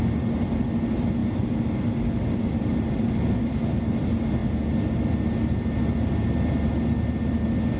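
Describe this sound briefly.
Cabin noise inside a Boeing 737-800 climbing out after takeoff: the steady drone and rush of its CFM56-7B turbofan engines, loud and unbroken, with a strong low hum.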